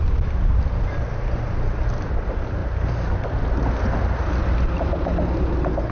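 City road traffic heard from a moving bicycle, with a bus passing close by and a steady low rumble of wind on the microphone. There are scattered light clicks, and a faint wavering tone comes in near the end.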